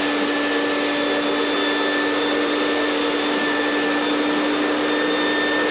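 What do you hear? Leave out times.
Steady whirring of an electric motor and fan running continuously: an even rushing noise with a constant hum and a faint high whine, unchanging throughout.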